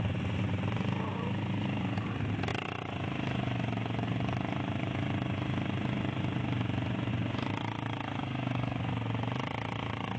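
ATV engine running hard with a steady drone as the quad works to climb out of deep mud, briefly easing off about two and a half seconds in.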